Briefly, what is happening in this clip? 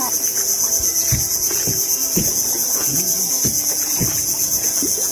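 Steady high-pitched chorus of insects in the riverside trees. Scattered light knocks and clicks sound over it.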